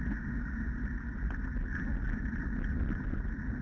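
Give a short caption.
Steady rolling rumble and rattle of a dog-pulled training rig running over a wet gravel track, with a steady high whine over it and clusters of jolts where it runs over bumps.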